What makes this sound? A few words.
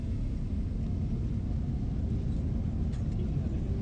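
airliner cabin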